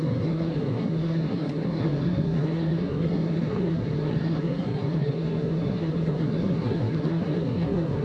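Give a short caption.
Cabin noise inside an Airbus A320 climbing after takeoff: the steady drone of the jet engines and rushing airflow, with a steady low hum underneath.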